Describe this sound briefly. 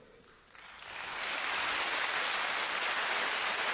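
Audience applauding.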